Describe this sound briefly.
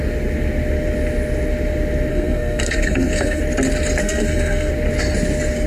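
Steady low rumble of a running fire apparatus engine with a constant whine over it, broken by a few sharp knocks.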